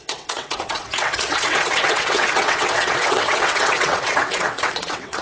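Audience applauding: scattered separate claps that swell within about a second into full, dense applause, then thin out and die away near the end.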